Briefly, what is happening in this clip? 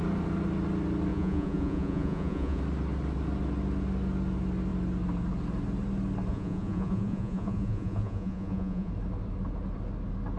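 Stock 6.0-litre LQ4 V8 in a Chevy S10 at wide-open throttle on a quarter-mile pass, heard from inside the cab.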